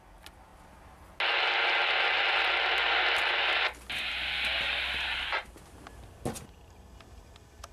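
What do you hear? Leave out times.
Baofeng handheld FM radio's speaker.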